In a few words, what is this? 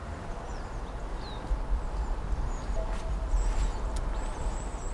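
woodland ambience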